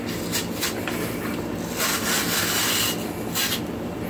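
Watermelon slices being pulled out of the rind with a metal squeeze-handle melon slicer: two light clicks of the tool early in the first second, then faint scraping and rubbing of the flesh against the rind and metal, longest about halfway through.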